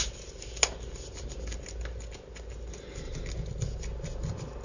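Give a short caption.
Small metallic clicks and scraping from a DOM IX profile lock cylinder as a key and a thin metal tool are worked in its keyway to free the core.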